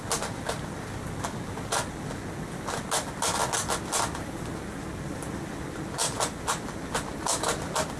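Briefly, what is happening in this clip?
Plastic layers of a stickerless megaminx puzzle clicking as it is turned by hand, in bursts of rapid clicks separated by short pauses.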